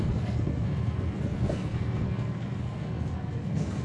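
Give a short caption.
Inside a NABI 40-foot transit bus under way: its Caterpillar C13 diesel engine runs with a steady low rumble, mixed with road noise and occasional rattles from the body.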